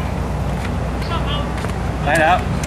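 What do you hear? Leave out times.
Footsteps of players walking on a hard outdoor court between rallies, heard as scattered light clicks and taps over a steady low rumble.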